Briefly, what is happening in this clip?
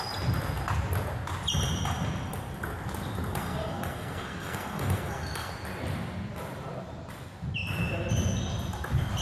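Table tennis balls pinging off bats and tables at an irregular pace.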